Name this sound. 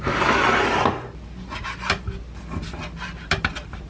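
knife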